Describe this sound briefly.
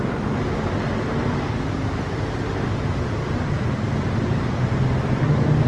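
Porsche sports cars and other vehicles driving past one after another through hairpin bends.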